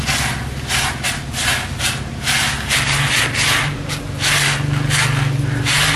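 Dry uncooked rice being raked and swept by hand across a white sheet as the grains are picked over: a run of short rustling scrapes, about two or three a second, over a low steady hum.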